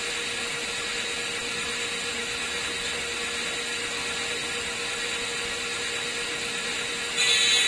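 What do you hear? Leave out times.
Model diesel horn from an N-scale sound box car's Digitrax SDN144PS decoder with a GE AC4400 sound file, played through a tiny speaker.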